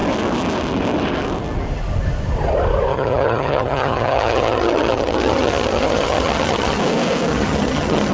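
F-35C Lightning II fighter jet's single Pratt & Whitney F135 engine running loud and steady on afterburner as the jet passes overhead. The tone of the roar shifts about two and a half seconds in.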